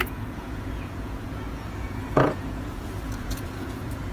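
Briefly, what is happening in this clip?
Scattered light plastic clicks and taps over a steady low background hum, as an orange vent cap is twisted off a lead-acid car battery cell.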